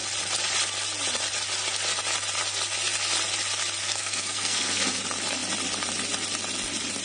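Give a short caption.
Curry leaves frying in hot oil in a kadai, a dense, steady crackling sizzle.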